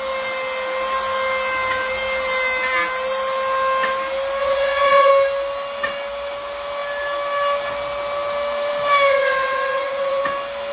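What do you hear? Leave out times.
The electric motor of a homemade wood-boring machine runs with a steady high whine while its bit drills into a wooden workpiece. The pitch sags slightly a few times as the bit takes load, with scraping cutting noises and a few sharp clicks.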